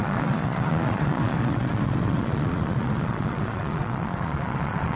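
Crickets or similar insects chirping in a steady high chorus over the low, even rumble of a freight train.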